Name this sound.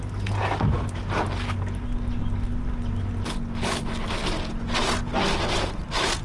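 pouring liquid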